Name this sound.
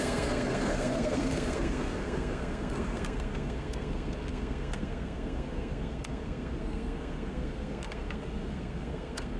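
freight train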